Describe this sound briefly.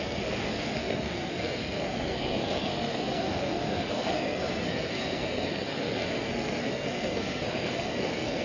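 Steady rushing of a nearby waterfall, a constant even noise with no breaks.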